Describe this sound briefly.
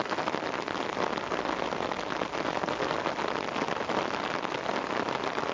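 Heavy downpour, rain pouring steadily onto the ground and surfaces.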